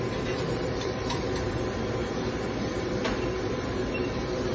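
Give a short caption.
CNC machining centre running, its axes driving the spindle slowly around a circle for a Renishaw ballbar test: a steady mechanical hum with a few steady whining tones from the drives.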